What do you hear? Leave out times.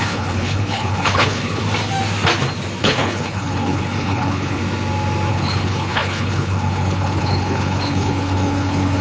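JCB 3DX backhoe loader's diesel engine running steadily under load as the backhoe arm drags mud, with a few sharp knocks from the machine.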